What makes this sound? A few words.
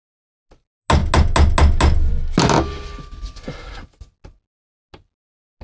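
hammer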